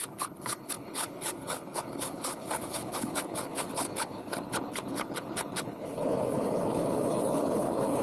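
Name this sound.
scraper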